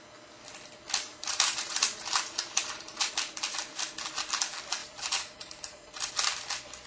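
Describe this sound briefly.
A 3x3 Rubik's cube with Cubesmith tiles being turned fast in a speedsolve.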